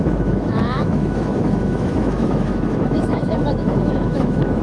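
Wind rushing over the microphone with the steady rumble of a motorcycle riding along a road. A brief pitched sound bends up and down about half a second in.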